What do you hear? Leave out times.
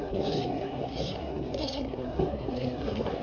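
Steady wind and surf noise.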